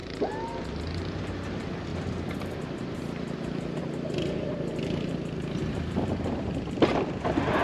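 Plow truck's engine running steadily as it plows wet, slushy snow, with noise building to a louder burst near the end.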